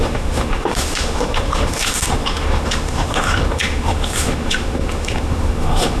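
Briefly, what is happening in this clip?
Close-up mouth sounds of a person biting and chewing ripe jackfruit pods: irregular sharp clicks and moist chewing noises.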